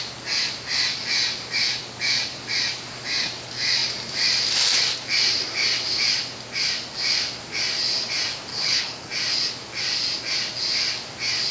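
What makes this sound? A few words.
bird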